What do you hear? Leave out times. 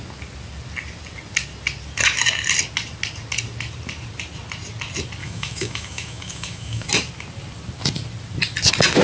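Persian cats eating canned sardine cat food from a stainless steel bowl: faint, irregular chewing and licking clicks, with a few sharper clicks against the bowl.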